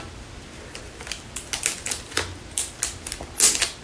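Rigid plastic cage parts clicking as the door is bent back and its interlocking tabs snap into the front wall panel: a run of light, irregular clicks, the loudest one near the end.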